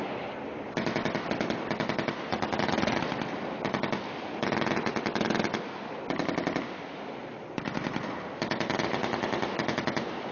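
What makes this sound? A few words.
machine gun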